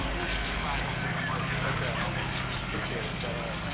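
A vehicle engine idling with a steady low hum, under faint, indistinct voices.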